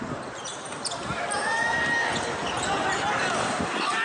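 Volleyballs bouncing and thudding on a gymnasium's wooden floor in irregular knocks, over the chatter of many voices in the hall.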